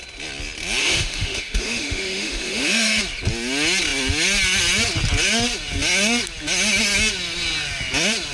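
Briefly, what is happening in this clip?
Kawasaki KX65's small two-stroke single-cylinder engine revving hard and dropping off again and again as the bike is ridden around a dirt motocross track, with one longer held pull late on. Sharp knocks sound throughout.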